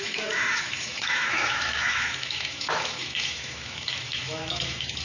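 Oil sizzling in a cooking pan while the food is stirred with a spatula. The steady frying hiss is broken by scattered clicks of the spatula against the pan, the sharpest about three seconds in.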